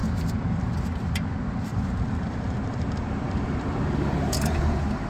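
Steady low rumble of a motor vehicle, with a few faint clicks from a wrench working a brake caliper bolt.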